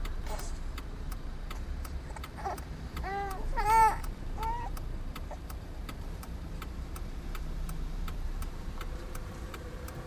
koeln, inside car at traffic light
sounds inside ford fiesta.
recorded june 20th, 2008.
project: "hasenbrot - a private sound diary"